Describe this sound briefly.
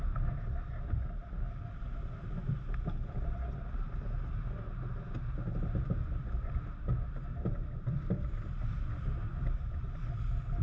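Wind buffeting the microphone and water rushing along the hull of a heeled racing yacht sailing hard through choppy seas. The noise is loud and steady throughout.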